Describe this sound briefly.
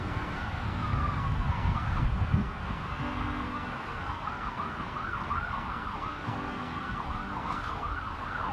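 Emergency vehicle siren.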